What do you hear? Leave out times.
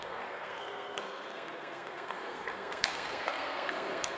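Table tennis ball clicking sharply off bats and table in a rally, with scattered ping-pong clicks from neighbouring tables.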